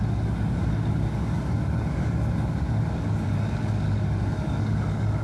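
Combine harvester running steadily while cutting wheat: a constant low engine hum under the even clatter and rush of the cutting and threshing machinery.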